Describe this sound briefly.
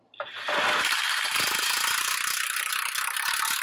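A few light clicks and knocks.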